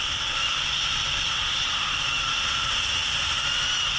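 Steady rush of airflow over the camera microphone of a tandem paraglider in flight, an even hiss with a low rumble underneath.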